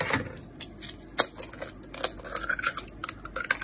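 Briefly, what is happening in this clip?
A metal knife scraping and clicking against the ribbed shells of red clams (ark shells) as they are pried open and the meat cut out, with shells knocking on a stainless-steel tray. Irregular small clicks and scrapes throughout.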